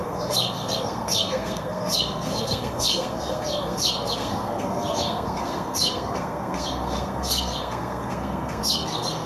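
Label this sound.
sparrow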